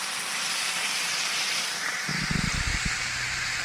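T-bone steak sizzling in melting butter in a nonstick skillet, a steady frying hiss. A few dull bumps break in about two seconds in.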